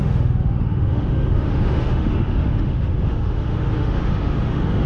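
Motorbike on the move: steady engine and road rumble from riding along a paved road.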